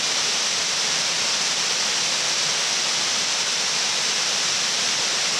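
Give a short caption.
Moss Glen Falls, an 85-foot cascading waterfall, rushing in a steady hiss.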